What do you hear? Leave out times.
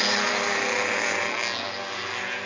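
A motor vehicle going past close by.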